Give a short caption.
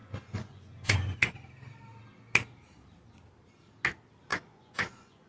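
About a dozen sharp, short clicks at uneven intervals.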